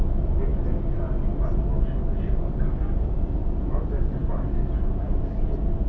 Cherbourg, France - The Sunken Hum Broadcast 286 - The Ferry Sounds Like A Ray Bradbury Novel - 13 Oct 2013
Taking the ferry from Cherbourg in France to Rosslare in Ireland. The voice coming over the pa sounded very like something out of an old 1984-esque sci fi novel
13 October